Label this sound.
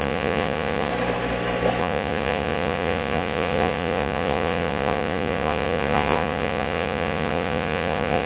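machine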